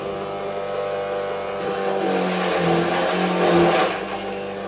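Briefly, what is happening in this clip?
Electric vegetable grater's motor running steadily while peeled potatoes are pushed down its feed tube, grinding louder and rougher several times as each fresh potato is pressed onto the cutter.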